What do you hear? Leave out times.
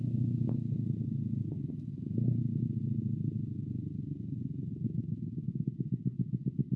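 Honda CBR250RR's parallel-twin engine through an Akrapovic exhaust, heard from the rider's seat as the bike slows on a closed throttle. The note fades into a low, uneven burble with separate firing pulses and a few sharp crackles.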